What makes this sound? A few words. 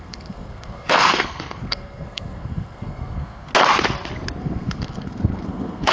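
pistol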